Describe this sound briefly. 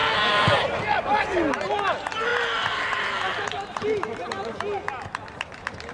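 Men shouting across an outdoor football pitch during play.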